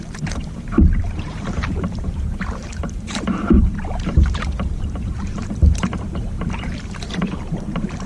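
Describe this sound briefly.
Kayak paddle strokes from a double-bladed paddle: the blades dip and pull through the water in a regular rhythm, with splashes and drips from the raised blade.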